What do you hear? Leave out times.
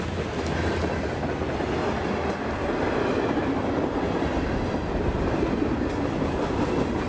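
Mixed freight train rolling past, its wheels clattering steadily over the rail joints.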